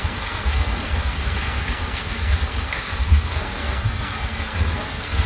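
Wind buffeting the microphone outdoors: a low, uneven rumble that swells and drops throughout, over a faint steady hiss.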